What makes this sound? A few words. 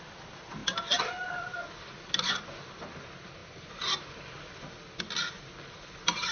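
stir-frying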